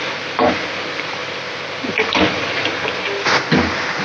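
A metal spoon clinking against the side of a metal pot of heating milk as it is stirred: about five sharp clicks spread unevenly, the first the loudest, over a low hiss.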